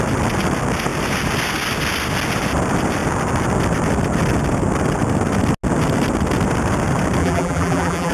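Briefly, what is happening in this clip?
A Mitsubishi Lancer Evo III rally car at speed on gravel: its turbocharged four-cylinder engine runs under heavy wind rush on a bonnet-mounted microphone, with steady road and tyre noise.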